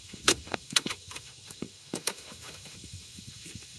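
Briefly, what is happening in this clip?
Irregular sharp plastic clicks and knocks as the plastic cowl panel over a BMW X5 E53's cabin air filter housing is pressed back onto its clips by hand, with the rubber seal along its edge pushed down.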